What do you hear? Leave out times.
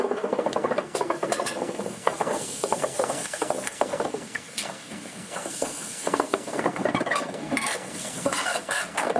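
GWR pannier tank steam locomotive hissing steam.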